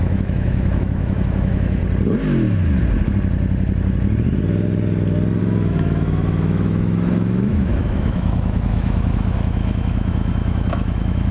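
Sport motorcycle engine heard from the rider's seat, cutting in after a brief silence: a quick rev blip about two seconds in, then the engine pulls up in revs and holds before dropping back about seven seconds in, then runs steadily.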